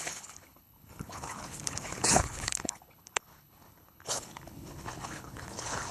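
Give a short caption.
Water sloshing and splashing in uneven bursts as a dog swims and paddles in shallow water.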